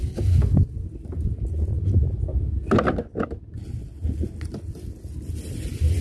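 Low, uneven rumble of wind on the microphone, with scattered clicks and rustles of plastic containers and bags being handled, and one brief louder sound about three seconds in.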